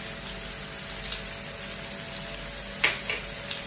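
Sliced onions and green chillies frying gently in coconut oil, a soft steady sizzle with a few faint crackles. About three seconds in, a wooden spatula knocks against the pan.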